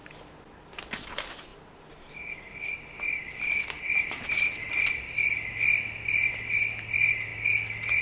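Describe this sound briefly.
Glossy magazine pages being turned by hand.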